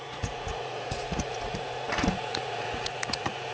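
Steady whirr of the Creality CR-10 3D printer's cooling fans, overlaid by scattered clicks and knocks of the camera being handled and set down.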